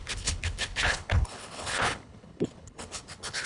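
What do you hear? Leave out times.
Chef's knife cutting a whole watermelon on a cutting board: the rind crunches and splits in runs of quick crisp cuts with short pauses between them as the skin is pared off and the flesh sliced.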